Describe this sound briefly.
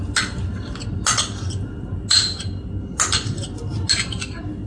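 A metal spoon clinking and tapping against small bowls as paste and yogurt are spooned out, a series of sharp, irregular clicks.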